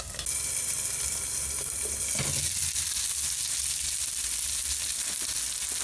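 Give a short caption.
Shredded chicken and melting cheese sizzling and crackling in a nonstick frying pan.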